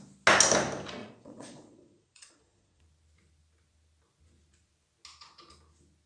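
Workbench handling noise as tools and small metal parts are moved about on a wooden worktop: a loud clatter about half a second in that dies away over a second or so, and a lighter clink near the end.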